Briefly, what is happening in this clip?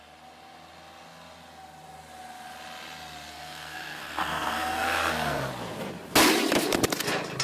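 Car-crash clips cut together.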